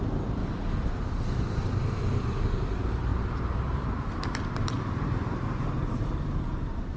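Street traffic: passing cars with a steady low engine rumble, and a few light clicks about halfway through.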